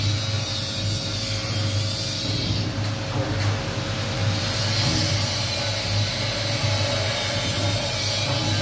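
Steady hum and whir of the electric motors of an automatic rice-husk furnace, its blower and husk feeder running while husks are fed into the firebox.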